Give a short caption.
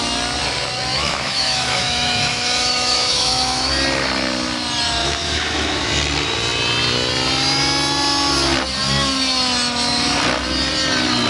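Nitro radio-controlled helicopter in flight, its glow engine and rotor note rising and falling in pitch as it manoeuvres.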